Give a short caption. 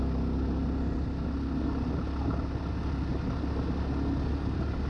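Motorcycle engine running while riding.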